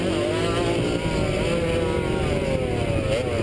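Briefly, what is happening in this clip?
Small two-stroke vintage 100cc motocross bike engine revving hard under the rider, its pitch rising and falling again and again as it is worked through corners and down a straight.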